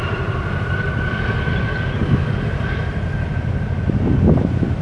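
Low steady rumble of a large container ship and a harbour tug working against its hull as they pass close by, with a faint steady whine above the rumble.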